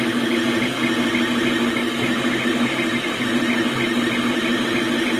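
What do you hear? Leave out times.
3D printer running mid-print: a steady motor hum with a quick, even pulsing as the print head moves back and forth laying down the part.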